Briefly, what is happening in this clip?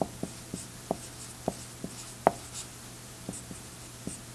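Marker pen writing on a whiteboard: a quiet run of small irregular ticks and taps as the strokes of numbers and letters are made, over a faint steady low hum.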